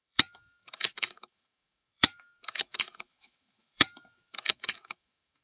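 Three shots from a .22 PCP air rifle, each a sharp crack with a brief ring after it, fired a little under two seconds apart. Each shot is followed about half a second later by a quick run of clicks from the action being re-cocked.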